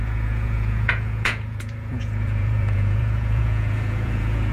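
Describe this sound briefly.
A stonemason's hammer chipping a hand-held stone block into a hexagonal cobblestone.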